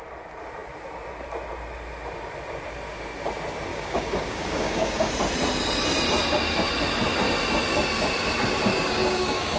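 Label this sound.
train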